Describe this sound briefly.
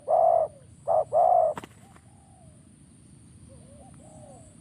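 Spotted doves cooing.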